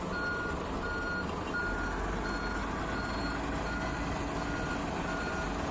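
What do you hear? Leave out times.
Heavy earthmoving machinery working: the large diesel engines of an articulated dump truck and a loader run steadily.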